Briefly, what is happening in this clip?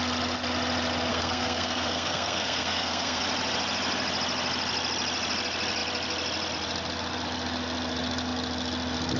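Six-cylinder diesel engine of a 1966 Case 930 Comfort King tractor running steadily as the tractor is driven.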